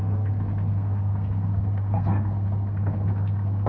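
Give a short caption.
Samosas deep-frying in hot oil.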